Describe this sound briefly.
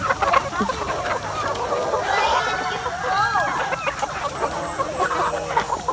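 A flock of free-range chickens clucking as they crowd around feed, many short overlapping clucks throughout. A few sharp taps.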